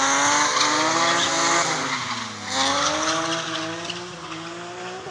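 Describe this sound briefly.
Drift cars' engines revving hard, the pitch sweeping up and down repeatedly, with tyres squealing as the cars slide through corners.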